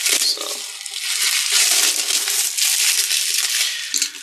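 Plastic wrapping crinkling in several irregular bursts while a pocket knife slits the seal on a cardboard box.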